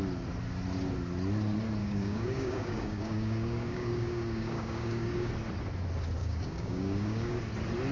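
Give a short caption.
Can-Am Maverick X3 Turbo side-by-side's turbocharged three-cylinder engine revving up and easing off again and again under hard driving.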